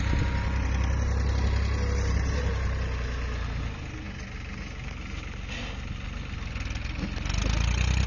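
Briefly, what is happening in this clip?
New Holland tractor's diesel engine running steadily as it pulls a bund-making implement through ploughed soil.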